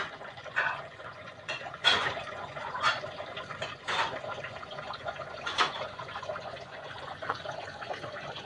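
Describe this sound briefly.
Water running into a small garden fish pond: a steady trickle and splash.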